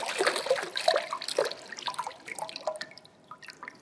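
Water poured from a glass into the water-filled basin of a baptismal font, splashing and trickling into it, then thinning to scattered separate drips near the end.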